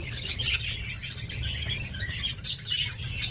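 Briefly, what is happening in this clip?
A flock of budgerigars chattering: a dense, unbroken mass of quick chirps and warbles, with wings fluttering now and then as birds fly in and out.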